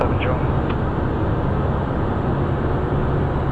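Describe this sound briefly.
Steady cockpit drone of a Cessna Citation 501 business jet in flight, its engine and slipstream noise heard from the flight deck, with a steady low hum underneath.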